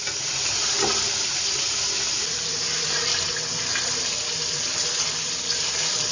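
Boiled eggs frying in a wok of oil and masala, the oil sizzling with a steady hiss. A faint tap about a second in.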